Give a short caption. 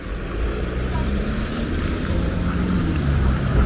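Street traffic: a motor vehicle passes close by.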